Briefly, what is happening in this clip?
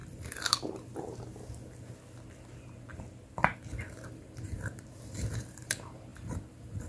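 A Shih Tzu chewing and crunching a chunk of carrot: quiet, irregular bites and crunches.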